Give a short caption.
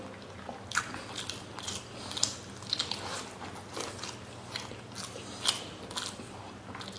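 Close-miked chewing of steamed paneer momos.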